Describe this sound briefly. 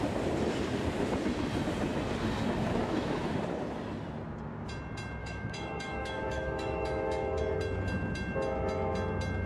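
Freight trains passing with diesel locomotive air horns sounding several times over the rumble and wheel clatter of the cars.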